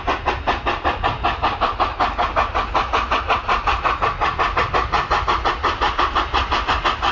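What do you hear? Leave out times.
Steam locomotive exhaust beats from a train getting under way.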